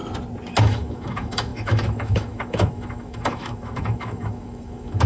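Irregular small plastic clicks and taps from wire connectors being worked up off the circuit board of a Technics RS-BX707 cassette deck, with a sharp louder click about half a second in and another near the end.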